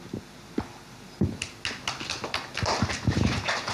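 Handling noise of a handheld microphone being passed from one person to another. After a quiet second and a half comes an irregular string of knocks and clicks.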